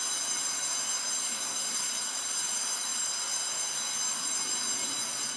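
Gakunan Railway 7000 series electric railcar standing at the station, its onboard equipment running with a steady noise and a high whine. Both stop abruptly just before the end.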